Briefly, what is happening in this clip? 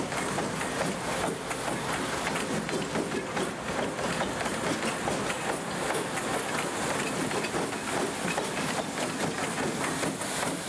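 Three GE diesel-electric locomotives, two ES40DC and a C40-9W, running light without cars as they pass close by. Their engines rumble and the wheels clack over the rails, with many sharp clicks throughout.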